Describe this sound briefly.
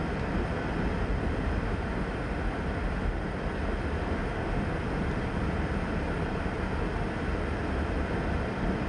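Covered hopper cars of a CSX freight train rolling past steadily: a continuous low rumble, heard from inside a car.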